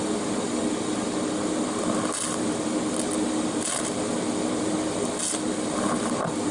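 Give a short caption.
TIG welding arc from a Parweld XDI 201 making a tack weld that joins steel to cast iron. A steady electrical hum runs throughout.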